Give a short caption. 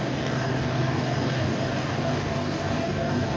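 Okuma MU-500 five-axis CNC machining center running: a steady low mechanical hum with a few faint steady whining tones above it.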